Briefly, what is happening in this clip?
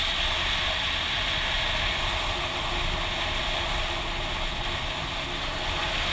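Steady wind rush and road noise on a BMW K1200S moving at speed, heard through a rider-mounted camera microphone, with the bike's inline-four engine only faint beneath.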